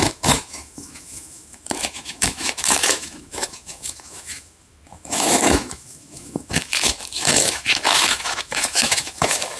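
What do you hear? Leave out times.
Cardboard postal box being torn open by hand.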